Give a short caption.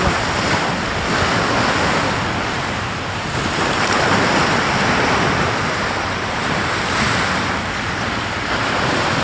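Sea surf washing onto a sandy beach, a steady rush of noise that rises and falls, with wind buffeting the microphone.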